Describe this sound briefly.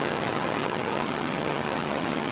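Steady rushing noise.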